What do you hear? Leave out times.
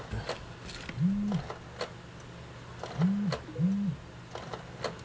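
Canon G1010 inkjet printer working through a deep cleaning cycle.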